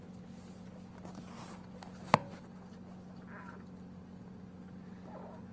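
Newborn puppies giving a few faint, brief squeaks while nursing, over a steady low hum. A single sharp click about two and a half seconds in is the loudest sound.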